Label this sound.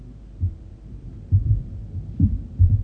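thump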